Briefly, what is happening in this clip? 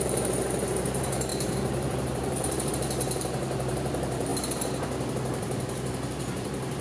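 Steady machine noise: a low hum with a rough rattle over it and a high thin whine that comes and goes.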